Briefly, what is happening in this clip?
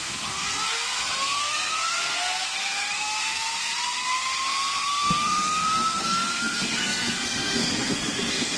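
Drone jet engine on a test run, spooling up: a whine with several overtones climbs steadily from a low hum to a very high pitch.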